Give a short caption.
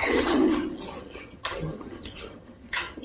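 A person eating pani puri.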